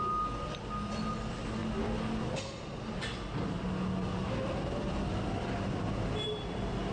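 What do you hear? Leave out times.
A few sharp metal clinks as a steel T-handle and lock handle are seated on a mud gate valve's stem, over a steady workshop hum.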